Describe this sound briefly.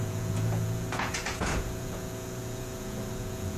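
A glass shop front door being pushed shut: a few light clicks.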